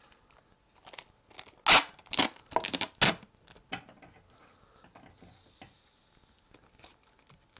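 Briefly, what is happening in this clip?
Wide clear packing tape pulled off its roll in short loud rips, in clusters with quieter handling clicks and rustles between.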